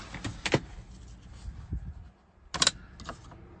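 Handling clatter in a van cab: a few sharp clicks and knocks, then a louder cluster of clicks a little under three seconds in as the metal probe of an automotive test light is pushed into the 12 V accessory socket.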